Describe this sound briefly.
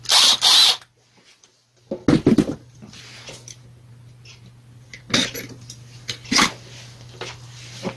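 Clatter of an angle grinder being taken apart by hand.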